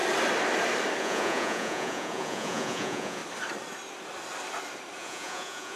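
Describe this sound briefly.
Freightliner container train hauled by a pair of Class 90 electric locomotives passing at speed: a loud, continuous rumble and clatter of wagon wheels on the rails, with a steady whine.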